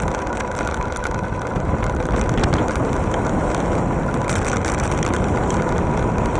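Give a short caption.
Wind rushing over the microphone and road rumble from an electric bike riding fast, with a steady high whine.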